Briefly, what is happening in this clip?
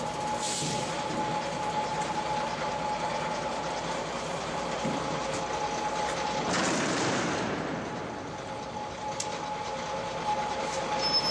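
Heavy machinery running steadily.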